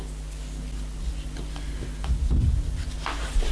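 Wooden game pieces and tokens handled and set down on a cardboard game board: a scattering of light clicks and a few duller knocks, with a steady low hum underneath.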